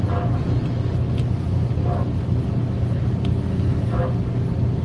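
Washing machine running with a steady low hum and a soft swishing surge about every two seconds. Two light clicks, about a second and three seconds in, come from a screwdriver working a small screw.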